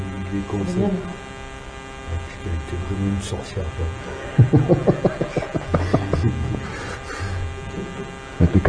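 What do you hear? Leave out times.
Low, indistinct voices talking, over a steady electrical buzz.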